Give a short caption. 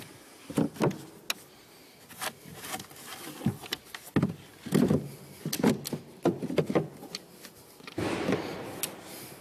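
Handling noise in a car's interior: irregular knocks, clicks and rubbing.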